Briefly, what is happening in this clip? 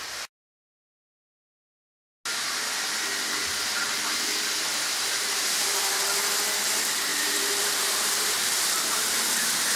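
N-gauge model trains running on plastic viaduct track.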